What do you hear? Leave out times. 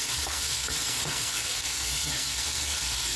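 Diced raw chicken sizzling in hot olive oil in a skillet, a steady frying hiss, with a few light clicks of a spoon against the pan as the pieces are stirred.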